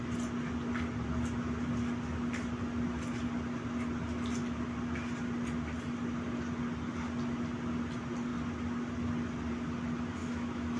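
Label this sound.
mechanical hum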